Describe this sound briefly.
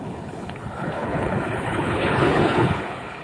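Ocean surf washing onto a sand beach.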